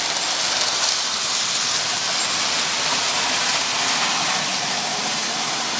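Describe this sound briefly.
Lionel O-gauge toy trains, among them an Illinois Central GP-9 diesel, running on three-rail tubular metal track.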